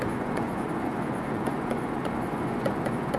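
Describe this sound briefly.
Steady hiss and low hum of room noise, with a few faint, light clicks of a stylus writing on a tablet screen.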